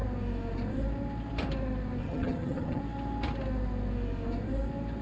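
Mini excavator's diesel engine and hydraulics straining under heavy load as the boom pushes against a tree, with a whining tone that sags and recovers in pitch several times. Two sharp cracks, about a second and a half and three and a half seconds in.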